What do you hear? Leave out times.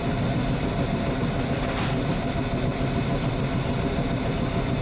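Electric train humming steadily.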